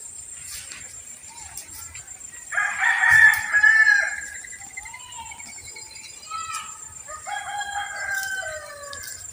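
A rooster crows once, loud and drawn out for about two seconds, about two and a half seconds in. A fainter crow follows in the second half and trails off on a falling note.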